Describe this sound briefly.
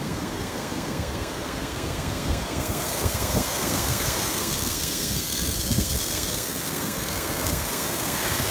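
Wind buffeting the microphone in a steady low rumble, mixed with the hiss of surf.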